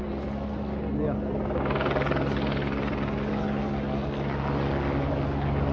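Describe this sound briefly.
Police helicopter flying low overhead.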